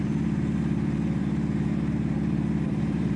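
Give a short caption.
Fire truck engine running steadily: a loud, constant low drone that does not change.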